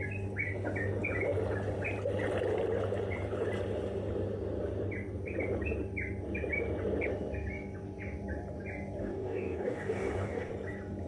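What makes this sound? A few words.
bird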